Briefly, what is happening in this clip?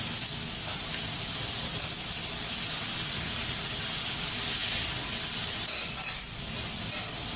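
Food sizzling on a steel teppanyaki hotplate, with metal spatulas clacking and scraping on the plate in quick runs of strokes as the food is tossed and chopped.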